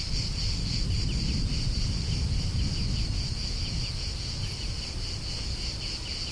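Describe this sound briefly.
A chorus of summer insects chirring steadily, a high, fast-pulsing trill that never lets up, over a low, shifting rumble.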